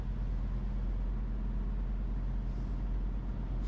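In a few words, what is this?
semi truck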